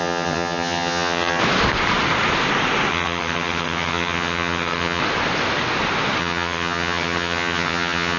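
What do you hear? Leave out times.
Fast-flowing river rushing past a rocky bank.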